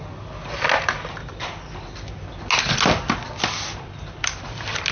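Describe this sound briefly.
A few sharp clicks and knocks from a used cordless circular saw being handled and turned over on cardboard.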